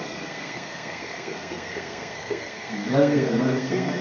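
Writing on a board during a lecture: a dense run of faint, short scratches and taps lasting about three seconds, followed by a man's voice near the end.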